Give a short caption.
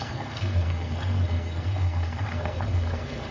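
Pot of water at a rolling boil with pieces of eggplant in it, bubbling steadily.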